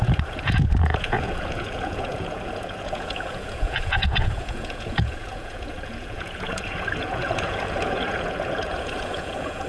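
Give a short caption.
Steady muffled underwater noise recorded on a scuba dive.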